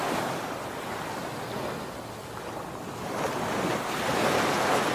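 Ocean surf washing in, a steady rushing noise that eases a little about two seconds in and swells again near the end.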